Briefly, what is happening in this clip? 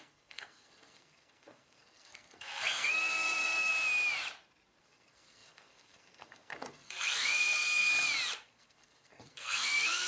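Cordless drill boring holes into a plastic sanding block. It makes five short runs, each spinning up to a steady high whine and winding down, with brief pauses between them.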